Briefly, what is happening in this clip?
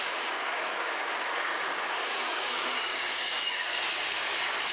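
Bandsaw running steadily while its blade cuts through a thick block of wood: a loud, even, hissing saw noise.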